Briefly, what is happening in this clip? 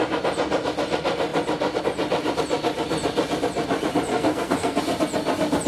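Queensland Railways C17 class steam locomotive No. 967, a two-cylinder 4-8-0, chuffing in a rapid, even beat as it hauls its train.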